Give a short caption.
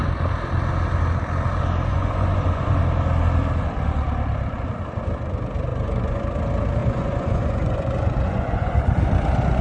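Diesel engine of an Iseki 725 four-wheel-drive tractor running under load as it pulls a seven-disc plough through the soil, growing steadily louder as the tractor comes closer.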